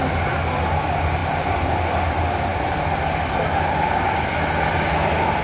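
Steady running noise inside the carriage of an MTR M-Train electric multiple unit under way: an even rumble with a hiss of wheels on rail.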